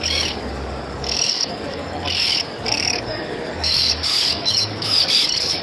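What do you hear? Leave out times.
Many birds chirping and calling in short, irregular, high-pitched bursts over a dense background of calls. A low hum comes and goes underneath.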